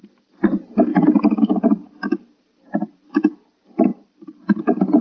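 Typing on a computer keyboard: irregular runs of keystrokes with short pauses between them as a line of code is entered.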